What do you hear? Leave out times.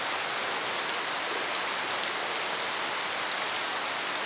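Steady summer rain falling on wet pavement and puddles: an even hiss with many small ticks of single drops striking the surface.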